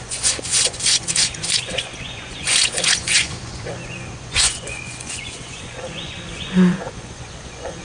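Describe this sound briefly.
Schnoodle digging in dirt and gravel.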